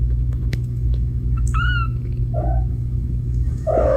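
Two-week-old kittens mewing: a thin, high mew that falls in pitch a little under two seconds in, a short lower mew soon after, and a louder mew near the end.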